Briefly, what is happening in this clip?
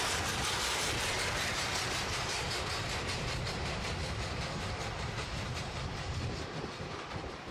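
The four Allison T56 turboprop engines of a Lockheed C-130H Hercules running at takeoff power during the takeoff roll.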